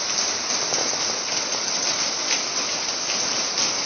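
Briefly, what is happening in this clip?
Heavy rain falling steadily on paving and foliage, a dense even hiss of drops.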